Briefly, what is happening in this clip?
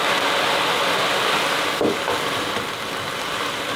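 Food sizzling in a hot frying pan while being stirred, with light clicks of the utensil against the pan.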